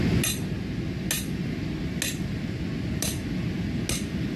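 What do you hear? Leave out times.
A hammer strikes a metal ground stake, driving it into turf.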